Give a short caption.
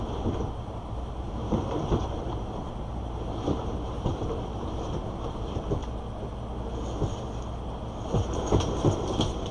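Cat exercise wheel (One Fast Cat) turning under a cat.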